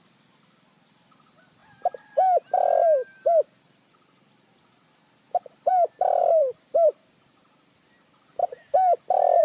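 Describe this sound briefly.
Spotted dove cooing.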